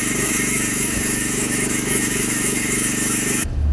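Angle grinder with a sanding disc grinding engraved lettering off a stone memorial slab, a steady hiss with a generator engine running underneath. The sound breaks off sharply shortly before the end.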